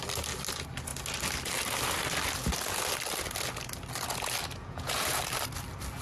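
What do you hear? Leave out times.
Plastic zip-top bag and plastic wrap crinkling and rustling as a round silicone mold is handled and pulled out.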